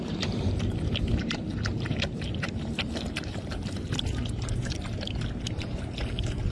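Small dog lapping water from a cupped hand: irregular wet clicks, a few a second, as water trickles into the hand from a plastic bottle, over a steady low rumble.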